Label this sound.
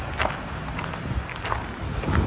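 footsteps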